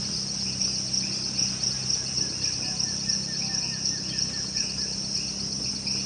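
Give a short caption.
Tropical rainforest insect chorus: a steady high buzz.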